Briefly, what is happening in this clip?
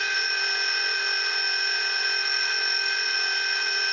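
Small bench metal lathe (CQ9332A) running at steady speed, a constant motor and gear whine made of several steady tones.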